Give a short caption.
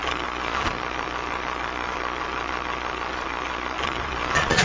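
Tractor engine running steadily with a low throb.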